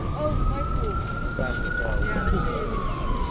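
A siren wailing: one tone slowly rising in pitch for about two seconds, then falling again toward the end, heard over background crowd chatter and a low rumble.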